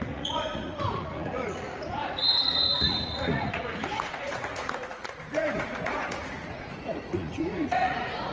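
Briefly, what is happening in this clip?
A basketball being dribbled and bouncing on a hardwood gym floor, with players' and spectators' voices echoing around the gym.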